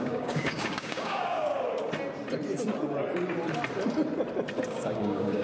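Indistinct voices talking in a large, echoing hall, with scattered light clicks and one sharp knock about a second in.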